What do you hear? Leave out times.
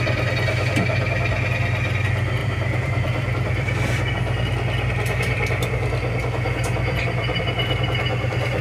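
Diesel engine sound from a model railroad locomotive's sound decoder, running as the switcher moves cars, its pitch rising and falling with a steady low hum underneath.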